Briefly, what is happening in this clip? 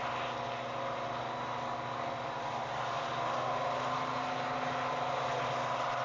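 Class 55 Deltic diesel locomotive running under power as it approaches and passes, its two Napier Deltic two-stroke engines giving a steady, many-toned drone.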